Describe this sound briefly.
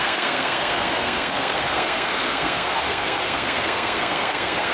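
Steady rushing of flowing water.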